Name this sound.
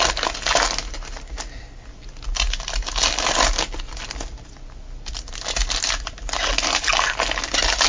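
card pack wrapper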